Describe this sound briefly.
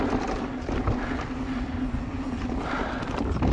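Electric mountain bike ridden fast over dirt singletrack: tyre noise and clatter from the rough ground, with a steady whine from the pedal-assist motor.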